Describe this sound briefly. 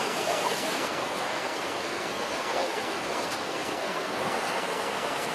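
Mountain stream rushing over rocks in small white-water cascades, a steady, even rush of water.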